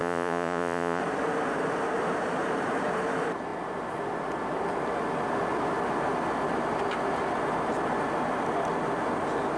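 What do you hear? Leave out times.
Steady cabin noise of an Airbus A320 during descent: the rush of air and the hum of its CFM56-5A1 engines, heard from a window seat over the wing.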